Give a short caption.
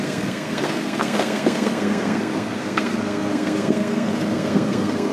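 A vehicle's engine running steadily as it moves over rough woodland ground, with occasional sharp knocks and rattles from the bumps.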